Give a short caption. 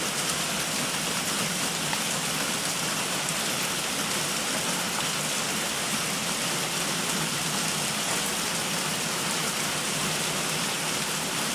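Heavy rain falling steadily on tree leaves, a constant even hiss.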